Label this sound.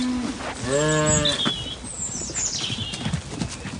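sheep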